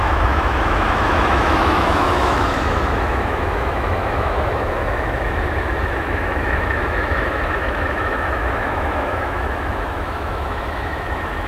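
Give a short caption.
Boeing 737-800's CFM56-7B jet engines at takeoff power during the takeoff roll.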